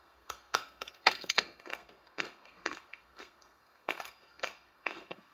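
Chalk being bitten and chewed close to the microphone: a run of dry, sharp crunches, roughly two a second.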